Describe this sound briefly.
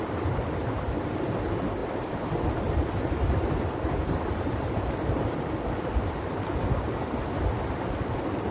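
River water rushing steadily.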